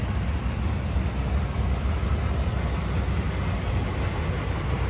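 The 1990 Cadillac Brougham's 5.7 L V8 idling, a steady low rumble.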